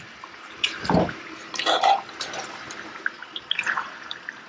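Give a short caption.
Duck breasts frying slowly in rendered duck fat in a stainless steel pot: a steady faint sizzle with scattered small pops and crackles.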